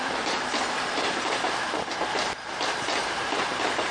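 A passing passenger train's wheels clattering over rail joints and pointwork: a quick, irregular run of several clicks a second over steady rolling rail noise.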